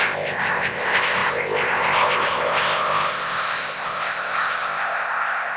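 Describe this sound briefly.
Jet aircraft engines approaching and passing close.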